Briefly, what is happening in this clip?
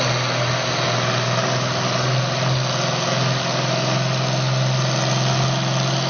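International Harvester farm tractor's diesel engine running hard under full load while it drags a weight-transfer pulling sled: a loud, steady, deep engine note with a thin high whine that climbs steadily through the pull.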